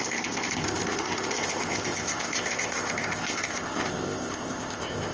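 River water running over stones: a steady rushing with a fine, rapid crackle.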